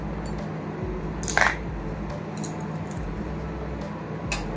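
Makeup brushes being handled in a plastic brush holder and a glass jar, their handles clattering twice, about one and a half seconds in and near the end, over a steady low hum.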